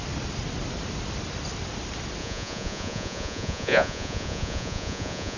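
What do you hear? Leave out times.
Steady low room noise.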